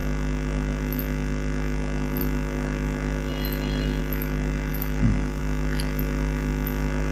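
Steady electrical mains hum from the recording setup, a faint drone with evenly spaced tones. About four and a half seconds in there is one brief, falling low sound.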